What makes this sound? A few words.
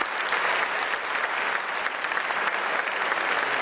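audience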